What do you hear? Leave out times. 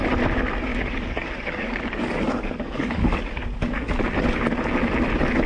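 Mountain bike rolling fast down a rocky, loose dirt trail: a steady rush of tyres on dirt and stones, with rumbling wind on the chest-mounted microphone and scattered short knocks and rattles from the bike over rocks.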